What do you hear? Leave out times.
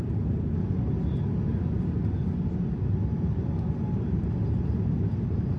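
Steady low rumble of a Boeing 787-10 airliner's engines and airflow, heard inside the cabin on the approach with flaps extended.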